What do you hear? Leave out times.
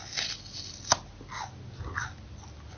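Frozen sponge crunching and crackling as it is crushed, the ice in it giving a dense run of quiet, close, sharp crackles.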